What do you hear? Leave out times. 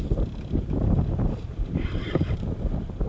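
Wind buffeting the microphone on an open boat at sea: a loud, uneven low rumble.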